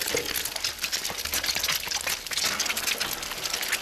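Eggs frying in a wide pan of hot oil. They sizzle with dense, irregular crackling and spattering pops.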